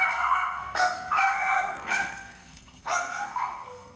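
Small dog barking repeatedly, high-pitched yapping barks about one a second.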